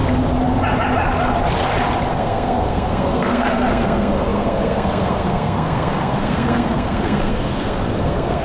Mixed sounds to create a spooky waterside effect, evoking a scene of a haunted campsite by a river.
creepy, haunted, horror, lapping, scary, water, wilderness